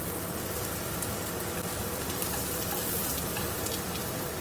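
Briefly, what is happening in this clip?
Chopped onion frying in oil in a nonstick wok.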